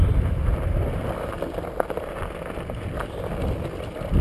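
Cruiser bicycle rolling over loose gravel, with wind rumbling on the microphone and a sharp click about two seconds in.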